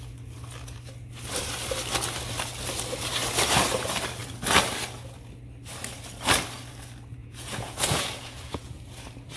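Styrofoam packing peanuts and plastic ball-pit balls rustling and shifting in irregular bursts as a small pet burrows through them, with a few sharper bursts, over a steady low hum.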